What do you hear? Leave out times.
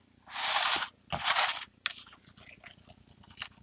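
Paper rustling and scraping as shaving cream is wiped out of a glass baking dish. There are a few short crinkly swishes.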